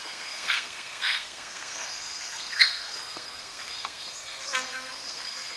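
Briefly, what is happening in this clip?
Forest ambience of insects buzzing and chirring, with a high steady whine that comes and goes. A few sharp chips or clicks stand out.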